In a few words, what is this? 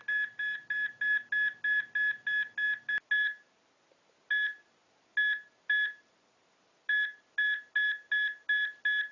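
heart monitor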